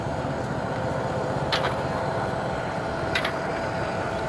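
A steady mechanical hum of an engine running, with two short sharp clicks about a second and a half apart.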